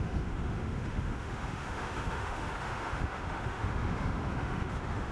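Strong wind buffeting the camera microphone: a loud, steady rushing rumble with no pauses.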